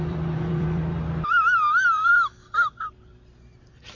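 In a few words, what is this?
wail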